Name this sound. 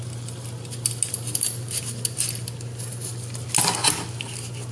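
screwdriver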